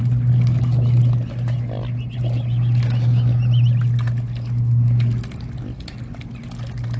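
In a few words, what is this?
swan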